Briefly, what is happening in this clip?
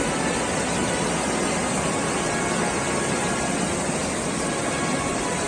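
Fast-flowing muddy floodwater rushing as a torrent, a steady, full rushing noise with no let-up.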